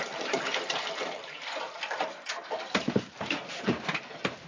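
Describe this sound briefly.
Knocks, clicks and rustles of gear and plastic water jugs being handled and set down.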